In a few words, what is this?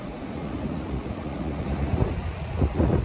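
ocean waves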